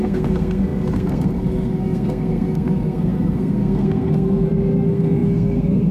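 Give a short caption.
Airliner jet engines heard from inside the cabin.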